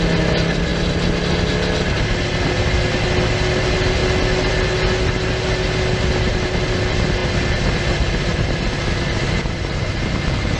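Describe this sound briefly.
Aprilia RSV4's V4 engine running under heavy wind rush at speed.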